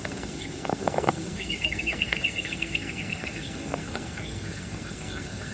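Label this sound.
bird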